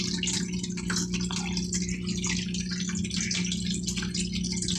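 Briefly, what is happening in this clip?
A small water pump hums steadily while water trickles and drips with many small splashes.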